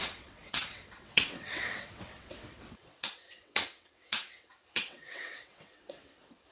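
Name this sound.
hand clap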